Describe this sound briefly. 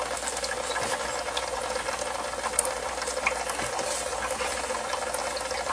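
Steady hum and watery bubbling of an aquarium, picked up from inside the tank, with a few faint clicks.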